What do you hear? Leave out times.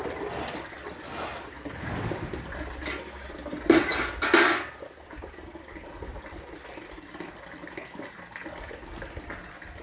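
Water being splashed and sloshed by hand.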